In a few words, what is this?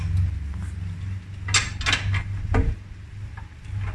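spanner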